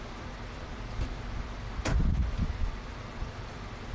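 Hands working hardware behind a plastic truck grille: a few scattered sharp clicks, the loudest a little past one and a half seconds in, with soft low bumps and handling noise between them.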